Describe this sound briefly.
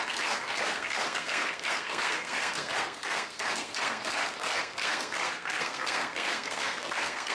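Audience applauding.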